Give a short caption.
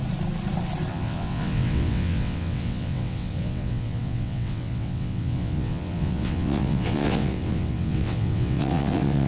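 A steady low mechanical rumble, with a few sharp knocks of a wooden spatula against an aluminium pot as flour is stirred into melted butter for a roux.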